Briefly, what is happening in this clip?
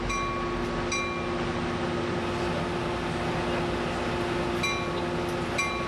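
Coaster commuter train's F40PHM-2C diesel locomotive running as the train pulls slowly away.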